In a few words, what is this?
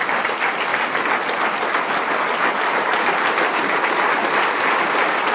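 applause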